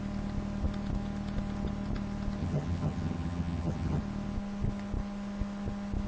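Steady electrical hum under soft, quick taps about three a second: arrow keys tapped on a computer keyboard, nudging a selected object on screen.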